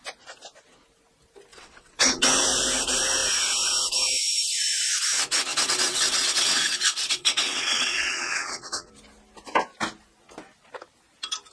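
Drill running a step drill bit into the wall of a steel square tube, cutting a hole out to 10 mm: a steady motor whine over the grinding of the cut for about seven seconds. It stops near the end, followed by a few light clicks and taps.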